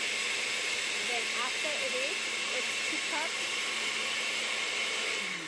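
Oster countertop blender running at a steady speed, puréeing tomato, onion, garlic and chicken bouillon with water into a liquid, with a steady motor whine. It switches off just before the end.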